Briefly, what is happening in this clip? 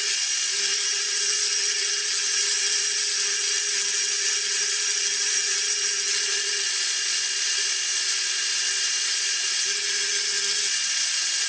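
Small milling machine running steadily.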